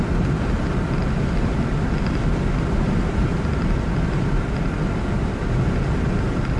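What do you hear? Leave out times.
A car driving steadily along a highway: constant low rumble of tyres on the road and engine hum.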